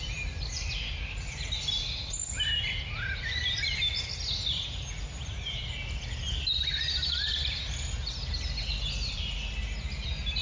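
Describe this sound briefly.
Several songbirds singing and calling at once: a dense chorus of overlapping chirps and trills, with a low steady rumble underneath.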